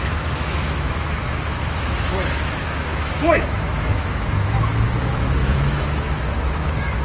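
Urban road traffic at a street intersection: a steady low rumble of passing cars' engines and tyres. A brief rising vocal sound comes about three seconds in.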